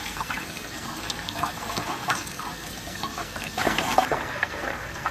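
Tap water running and splashing into a stainless steel basin of water while fish are rinsed by hand under it. The splashing grows louder about three and a half seconds in.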